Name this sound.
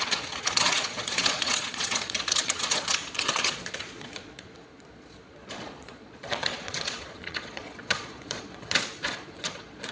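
plastic bag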